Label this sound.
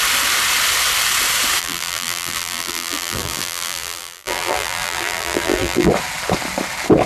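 soda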